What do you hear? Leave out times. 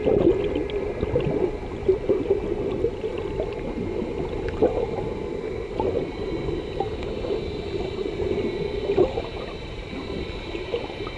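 Underwater recording.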